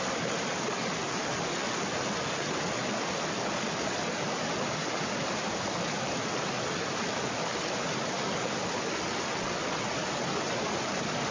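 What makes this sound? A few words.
river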